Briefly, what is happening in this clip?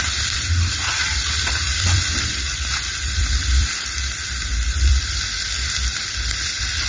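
Zucchini and eggplant slices sizzling steadily on a hot steel griddle plate over a wood fire.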